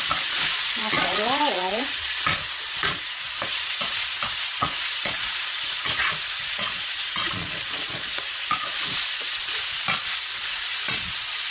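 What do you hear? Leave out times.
Diced chicken and green beans sizzling in a stainless steel frying pan while a slotted spatula stirs them, with frequent clicks and scrapes of the utensil against the pan.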